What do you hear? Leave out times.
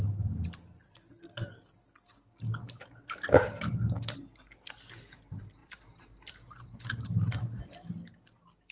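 Close-up chewing and mouth sounds of a person eating, with irregular bursts of chewing broken by short clicks and smacks.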